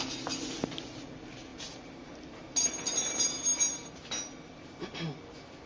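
Small metal parts clinking and rattling as they are handled: a cluster of sharp, ringing clinks about two and a half seconds in lasting roughly a second, with a few lighter knocks before and after.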